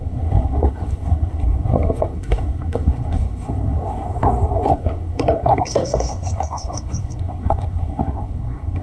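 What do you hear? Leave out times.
Kitten playing with a fluffy wand toy on a fabric hammock: scattered light scratches, taps and rustles of paws, claws and cloth.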